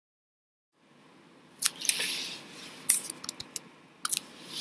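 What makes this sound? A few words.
handling noise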